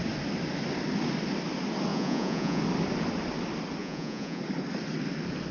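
Heavy surf breaking and washing up a sandy beach in a steady rush, with the high waves close by.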